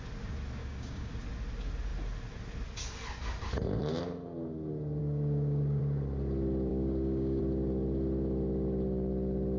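A Toyota Celica's four-cylinder engine being cold-started. After a rushing noise, the starter clatters briefly about two and a half seconds in. The engine catches about three and a half seconds in, flares up, then settles into a steady fast cold idle.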